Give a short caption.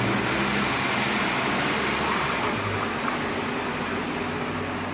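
Class 648 diesel multiple unit pulling out of the station: the diesel engine's low hum and the rumble of the cars passing close, fading as the train moves away.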